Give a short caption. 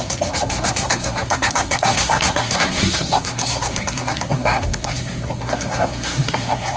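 Black felt-tip marker scribbling on paper in many short, quick strokes, filling in small shapes; faint.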